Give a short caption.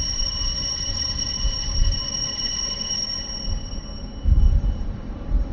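Altar bell ringing at the elevation of the consecrated chalice.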